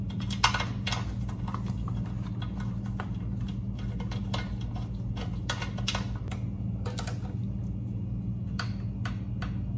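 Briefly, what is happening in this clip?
Ratchet wrench clicking in quick runs as bolts holding the starter fan shroud on a Briggs & Stratton engine are turned, with a few louder sharp metal clicks between the runs. A steady low hum sits underneath.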